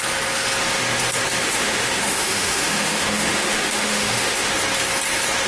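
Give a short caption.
Small screwdriver loosening screws in an LCD monitor's metal chassis: a few faint, scattered clicks and taps over a steady faint hum.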